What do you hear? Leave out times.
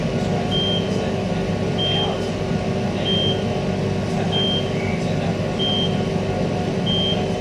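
Interior of a stationary Queensland Rail electric multiple unit: a steady electric hum from the train's equipment.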